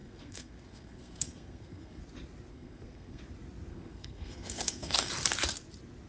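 A single sharp click about a second in, then about a second and a half of crackly crinkling and tearing, as of a plastic wrapper being pulled open, about four seconds in.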